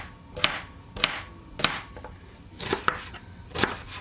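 Kitchen knife chopping red bell pepper on a plastic cutting board: five sharp cuts, the blade striking the board roughly every half second to a second.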